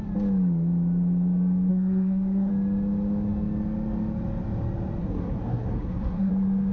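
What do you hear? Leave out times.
Car engine accelerating, heard from inside the cabin.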